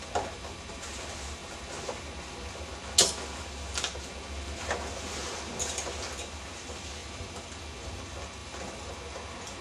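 A long umbrella and its hands-free holder being handled: scattered clicks and light knocks, the sharpest about three seconds in, over a steady low hum.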